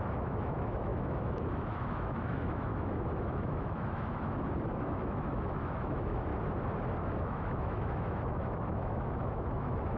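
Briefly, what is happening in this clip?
Wind buffeting the microphone at speed, mixed with the 2003 Sea-Doo XP DI two-stroke twin running at high revs as it skims choppy water.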